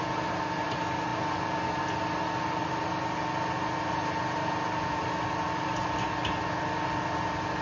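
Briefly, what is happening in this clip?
A steady machine hum with a few fixed tones, at an even level throughout; no distinct sound from the hand tapping is heard above it.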